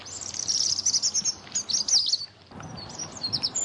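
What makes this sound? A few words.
songbird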